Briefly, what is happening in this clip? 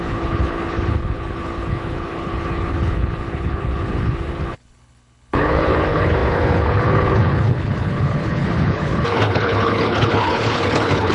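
Tow boat's engine running steadily at speed, with wind and water noise, while pulling a water-skier.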